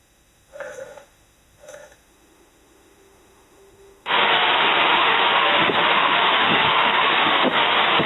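Strong storm wind blasting against the microphone as a loud, steady rush, which cuts in abruptly about halfway through, with a few sharp knocks from gusts. Before it there are only faint, scattered sounds.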